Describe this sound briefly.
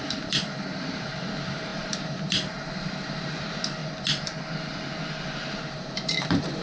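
Light clicks and taps from small parts or hand tools being handled on a workbench: about nine sharp, irregularly spaced knocks over a faint steady hum.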